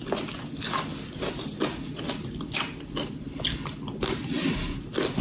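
Close-miked eating of snow crab legs: chewing and sucking the meat out of a leg shell, with scattered sharp wet clicks and smacks at irregular intervals.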